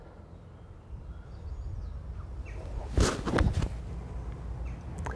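Bunker shot with a pitching wedge: about three seconds in, a brief swish and then a sharp strike as the club splashes through the sand under the ball, over quiet outdoor background.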